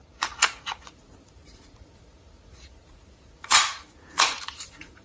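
Sharp metallic clicks of a SAR B6C 9mm pistol being reassembled, as the slide is seated on the frame and the takedown lever is pushed back in: two light clicks about half a second in, then a loud, sharp click about three and a half seconds in and a smaller one just after.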